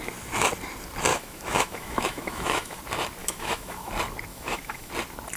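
A person chewing a mouthful of frosted oat cereal and marshmallows in milk, with soft crunches about twice a second.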